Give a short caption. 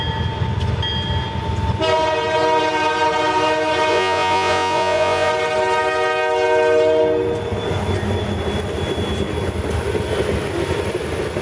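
Diesel locomotive air horn on a Canadian Pacific SD40-2 sounding four loud multi-tone blasts.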